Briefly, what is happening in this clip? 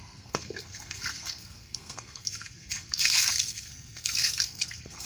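A mare being milked by hand.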